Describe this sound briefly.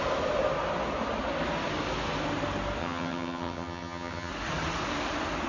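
A tram passing through the stop.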